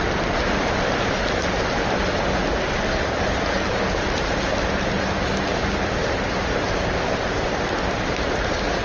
hard rain, st. gallen
heavy rain on leaves, terrace, metal table. recorded aug 15th, 2008.